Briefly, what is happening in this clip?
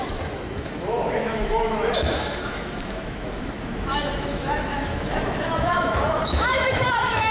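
Indoor handball game: players and spectators shouting in a reverberant sports hall, with the handball bouncing and knocking on the wooden floor.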